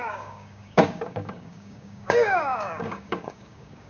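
Three sharp chopping strikes, at the start, about a second in and a little past two seconds. The first and third are each followed by a short sound falling in pitch.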